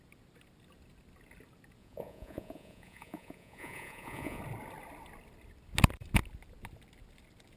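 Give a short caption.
Muffled water sound picked up by a camera in its waterproof housing underwater as a snorkeler swims: faint swishing and gurgling that swells now and then.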